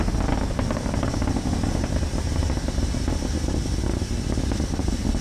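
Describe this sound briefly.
Falcon 9 first stage's nine Merlin engines in flight.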